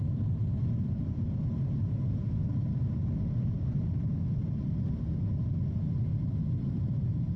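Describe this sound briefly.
Boeing 777-200ER cabin noise in the climb: its two General Electric GE90 engines at climb thrust and the rush of air along the fuselage make a loud, steady, deep roar.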